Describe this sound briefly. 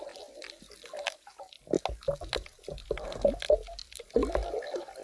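Underwater sound from a camera below the surface: muffled bubbling and gurgling water in two stretches.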